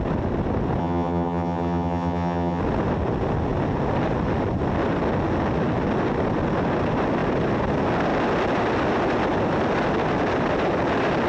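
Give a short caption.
Heavy wind rush buffeting the microphone of a camera mounted outside on a car's nose at track speed, mixed with the car's running noise.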